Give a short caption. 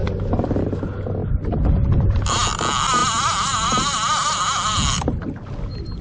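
Fishing reel being cranked quickly, its gears giving a whine that wavers in pitch.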